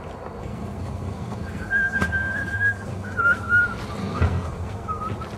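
A person whistling a few slow, held notes that mostly step downward, with a couple of sharp knocks among them.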